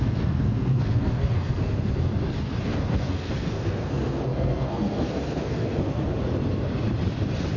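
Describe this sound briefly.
Norfolk Southern double-stack intermodal train passing close at speed: a steady, loud rumble of steel wheels on rail, with a continuous clickety-clack as the wheels cross rail joints.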